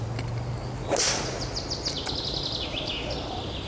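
A golf club striking a golf ball once, a sharp crack about a second in.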